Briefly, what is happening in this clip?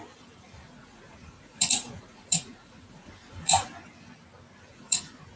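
Computer mouse button clicking, about six sharp clicks at irregular intervals, a couple of them in quick double pairs.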